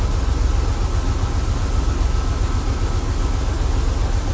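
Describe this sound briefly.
Steady low rumble of an idling engine, unchanging throughout, with faint steady tones above it.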